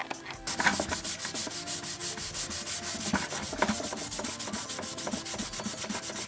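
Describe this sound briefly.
Scotch-Brite abrasive pad rubbed by hand over a motorcycle fairing panel in rapid, even back-and-forth strokes.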